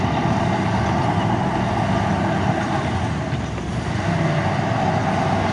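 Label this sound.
diesel engine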